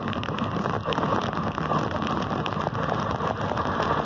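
Toro riding lawn mower's Kohler 7000 series engine running steadily as the mower drives across the lawn.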